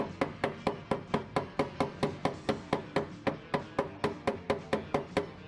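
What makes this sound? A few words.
hammer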